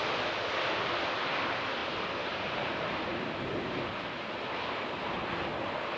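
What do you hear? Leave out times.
Jet airliner landing past: a faint engine whine falling in pitch early on gives way to rushing jet-engine noise that grows louder.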